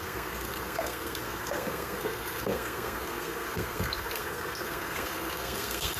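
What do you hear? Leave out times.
Onion, garlic and green chili frying in a steel pan, a steady sizzle.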